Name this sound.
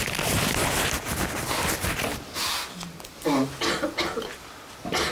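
microphone rustle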